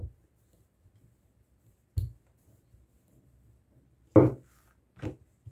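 A few short, separate knocks of a wooden rolling pin and hands working a slab of dough on a marble counter, the loudest about four and a half seconds in.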